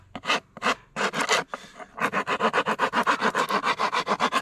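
Wood rasp scraping along the edge of an old wooden canoe paddle blade, taking off the high points left by a knife: a few separate strokes, then from about two seconds in a quick, even run of short rasping strokes.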